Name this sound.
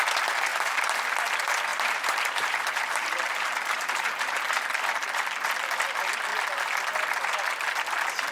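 applause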